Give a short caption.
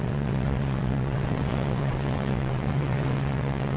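Sea-Doo personal watercraft running at speed, its engine note over the rush of spray, with wind on the microphone. The engine pitch falls and climbs again several times as the throttle changes.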